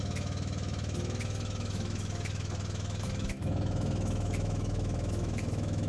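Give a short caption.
Bangka (outrigger motorboat) engine running steadily under way.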